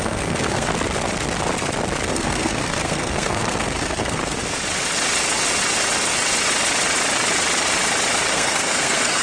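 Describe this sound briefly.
Steady rotor and engine noise of a helicopter, as heard from aboard while filming.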